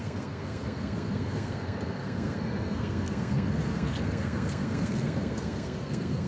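Tram running, a steady low rumble that grows a little louder about two and a half seconds in.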